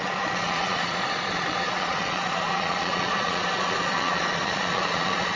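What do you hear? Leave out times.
Heat gun running steadily, a rushing blow of hot air with a low hum.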